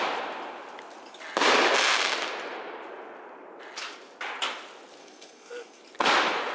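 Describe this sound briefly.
Aerial fireworks bursting overhead: five loud bangs, each trailing off in a long fading rumble and crackle.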